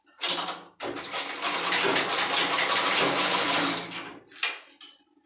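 Black domestic straight-stitch sewing machine stitching a fabric bag pocket: a short burst of needle clatter, then a fast, even mechanical clatter for about three and a half seconds, stopping with one more brief burst.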